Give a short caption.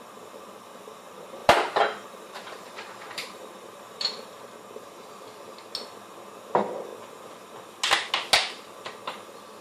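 Metal kitchen utensils clinking and knocking against pans and containers on the hob in short, irregular clusters.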